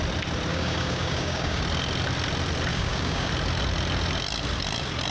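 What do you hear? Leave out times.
Allis-Chalmers D-14 tractor's four-cylinder engine pulling a weight-transfer sled.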